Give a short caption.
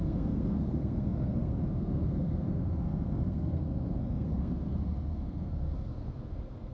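Automatic car wash dryer blowers blowing air over the car, a loud steady rush heard from inside the car.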